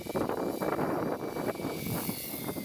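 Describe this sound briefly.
Radio-controlled scale CV-22 Osprey tiltrotor model in flight: its motors and rotors make a steady high whine that holds nearly one pitch, drifting slightly as the model passes, over an uneven low rumble.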